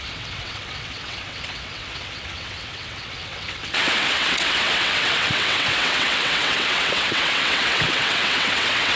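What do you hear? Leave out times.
Rain falling.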